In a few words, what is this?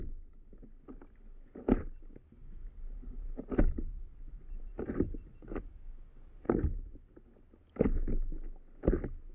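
water slapping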